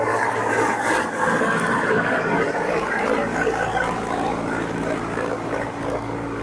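Solis 5515 4x4 tractor's four-cylinder diesel engine running steadily under load while it pulls a laser land leveler, louder as the tractor passes close and easing off slightly as it moves away.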